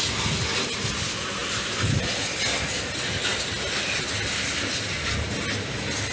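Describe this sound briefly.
Water spraying from a garden hose onto a motorcycle and splashing on the tiled floor: a steady hiss with brief louder surges now and then.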